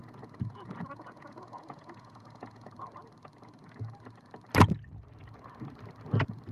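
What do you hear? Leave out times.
Water balloons dropped onto a camera sitting in water among other balloons.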